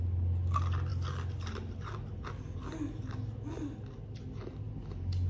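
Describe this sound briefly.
Close-up crunching and chewing of crisp food, an uneven run of crunches over a steady low hum.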